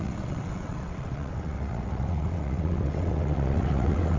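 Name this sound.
diesel engine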